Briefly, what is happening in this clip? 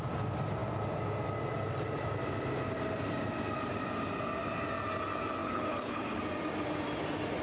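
BNSF double-stack intermodal freight train approaching and passing.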